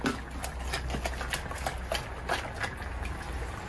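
Tomato juice poured from a carton into a cast-iron pan of simmering stew: liquid splashing, with the stew bubbling in irregular pops, the sharpest about a third of half a second in, over a low steady rumble.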